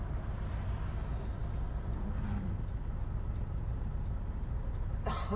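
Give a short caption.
Diesel engine of a Kenworth W900L semi truck heard from inside the cab.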